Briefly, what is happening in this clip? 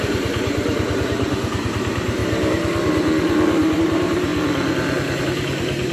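A small engine running steadily with an even firing rhythm.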